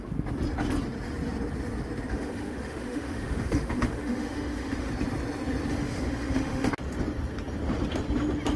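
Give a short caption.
Electric tram of the Seaton Tramway running along its track, heard from on board. There is a steady low rumble and a motor hum with a faint whine that rises slightly as it gathers speed.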